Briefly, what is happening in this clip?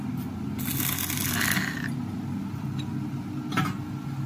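Intermittent metal clinks, taps and scrapes as a steel tube is fitted into the hole of a steel plate on an anvil, over a steady low engine hum.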